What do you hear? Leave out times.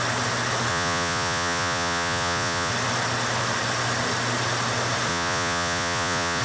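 Steady rush of a blower fan pushing air through a flexible foil dryer duct, with a low hum underneath.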